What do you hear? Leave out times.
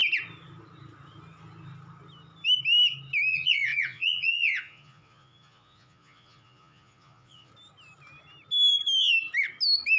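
Oriental magpie-robin singing loud, clear whistled phrases of quick rising and falling notes, about six phrases with short pauses between them.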